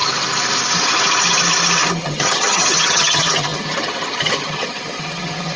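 Drill press with a large twist drill cutting through thick steel: a dense, steady scraping grind over the hum of the press motor, with a short break about two seconds in. The cut eases off after about three and a half seconds.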